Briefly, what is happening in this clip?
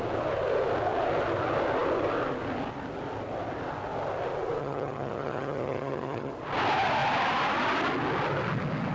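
Jet noise from a de Havilland DH.110 with twin Rolls-Royce Avon engines flying overhead.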